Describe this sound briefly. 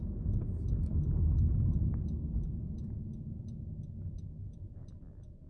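Honda Civic heard from inside the cabin while driving.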